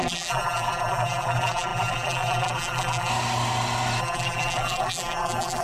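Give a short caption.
Benchtop belt-and-disc sander running steadily while a hickory block is pressed against the moving belt, grinding it to fine dust. The motor hum carries on throughout.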